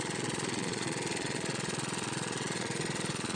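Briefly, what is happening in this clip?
Nibbi AE 11 two-wheel tractor's Lombardini Intermotor LA400 engine running steadily under load, pulling a single-furrow plough through turf.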